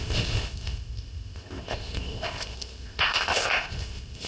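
A hard plastic coffin-shaped toy package being handled and opened: light tapping and rustling, then a quick run of sharp plastic clicks and clacks a little over three seconds in as the lid comes off.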